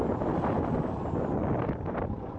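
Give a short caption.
A semi truck's Mack E7 12.0-litre diesel engine running with an uneven rumble.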